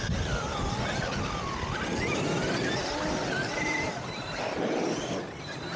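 Electric RC monster trucks driving through snow: their motors whine up and down in pitch as they accelerate and ease off, over a steady rushing noise, with a louder surge about four and a half seconds in.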